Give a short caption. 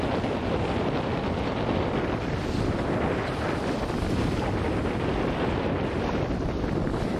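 Steady wind buffeting the microphone aboard a boat at sea, over the wash of water and the boat's running noise.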